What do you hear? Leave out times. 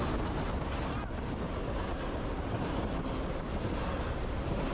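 Norfolk Southern freight train of autorack cars rolling past close by at speed: a loud, steady rumble and clatter of steel wheels on rail, with a few brief squeals.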